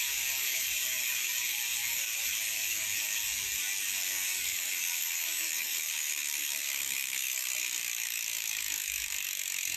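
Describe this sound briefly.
Carbon-Ti X-Hub SP freehub on a mountain bike rear wheel, a 56-tooth ratchet ring worked by four pawls.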